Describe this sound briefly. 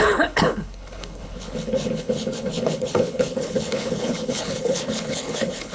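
Straw hand broom sweeping sand across a metal pickup truck bed.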